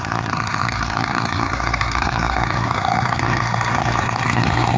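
Tractor engine running steadily with a fast, even throb, growing a little louder.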